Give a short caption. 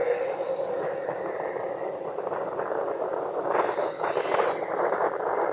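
Road and traffic noise heard from a motorcycle riding along a highway past a multi-axle lorry.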